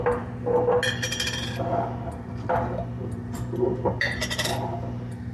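Kitchenware being handled and set down: a series of clinks and knocks, two of them ringing on for about half a second, about a second in and just past four seconds in.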